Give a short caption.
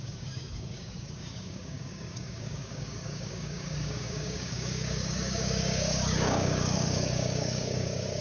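Motor vehicle engine running.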